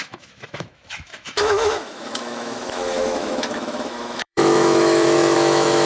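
Clips of stone-factory machinery cut together. First there are irregular knocks. From about one and a half seconds in, a forklift engine runs. About four and a half seconds in, a stone-cutting saw starts a loud, steady whine.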